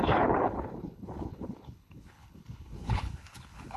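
Scuffs and knocks of a person scrambling up rocky ground on hands and feet, loudest in the first second, with a sharper knock about three seconds in.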